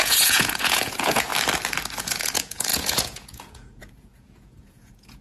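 Foil wrapper of a 2021 Select football card pack being torn open and crinkled in the hands: a dense run of crackles that stops about three seconds in.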